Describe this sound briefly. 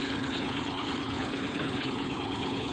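Truck engine running steadily, a low hum holding one even tone.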